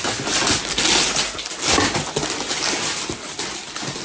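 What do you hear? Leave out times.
Grocery packaging being handled: plastic wrappers crinkling and cardboard boxes and packs knocking onto a wooden counter, in irregular rustles and sharp knocks.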